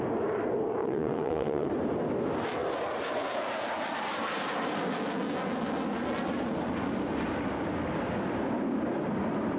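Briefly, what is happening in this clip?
A military fighter jet flying an aerobatic display, its jet engine noise continuous. The noise turns sharply brighter and hissier.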